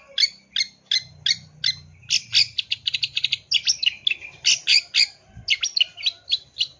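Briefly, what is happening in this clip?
Long-tailed shrike (cendet) singing in full voice.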